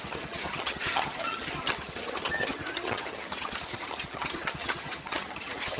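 Many footsteps, a rapid irregular patter of knocks as a children's choir files across a stage into its rows, with faint murmuring voices underneath.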